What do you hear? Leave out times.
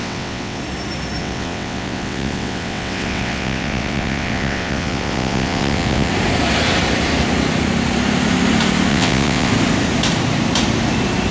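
Mixed road traffic: the engines of lorries, cars and double-decker buses running as they pass and pull away.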